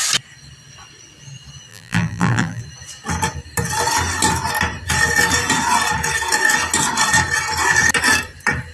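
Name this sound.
spoon stirring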